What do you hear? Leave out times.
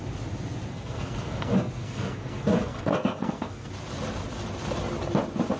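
Lumps of wood charcoal knocking and clattering as they are handled and dropped into a metal bin and grill, over the steady hum of street traffic.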